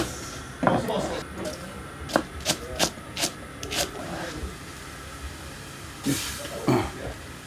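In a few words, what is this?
knife chopping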